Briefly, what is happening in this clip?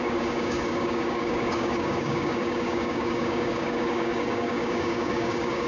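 Two-stack napkin paper packing machine running: a steady mechanical hum with a few even tones, and a few faint clicks.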